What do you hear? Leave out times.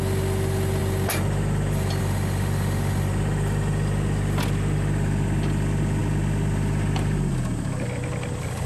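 John Deere 35D mini excavator's Yanmar diesel engine idling.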